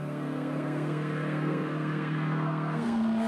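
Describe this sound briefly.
Rally-prepared hatchback race cars accelerating hard, engines revving up through the gears with the pitch rising and dropping back at each upshift. It comes as several separate passes cut together, some stretches held at a steady high rev.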